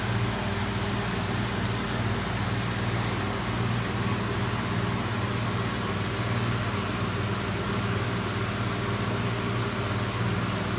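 An insect trilling without pause: a high, steady chirp that pulses rapidly and evenly, over a faint low electrical hum.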